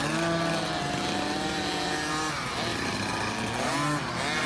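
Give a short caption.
Small 50cc two-stroke motocross bikes revving as they ride the track, their engine pitch rising and falling with each throttle and gear change.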